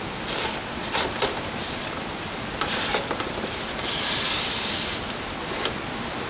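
Hands turning and handling a cardboard model kit box, fingers rubbing and sliding on the box. A few light knocks and clicks are heard, the sharpest just under one and a half seconds in. A scratchy rustle lasting about a second comes just past the middle.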